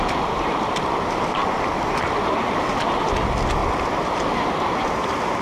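Shallow mountain river rushing steadily over a pebble bed, with a few sharp clicks on top.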